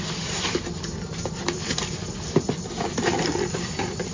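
A cardboard candy box being worked open by hand: scattered light scrapes, taps and small knocks as the flaps are pried and handled, with a single sharper knock about two and a half seconds in.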